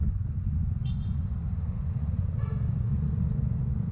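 Motorcycle riding slowly through wet city traffic, heard as a heavy, steady low rumble on the handlebar-mounted camera. Two short horn toots sound, about a second in and again near three seconds.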